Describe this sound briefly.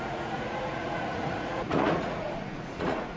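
Rotary bored-pile drilling rig running: a steady machine drone with a wavering whine.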